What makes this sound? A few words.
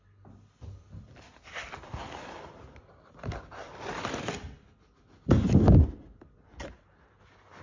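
handling noise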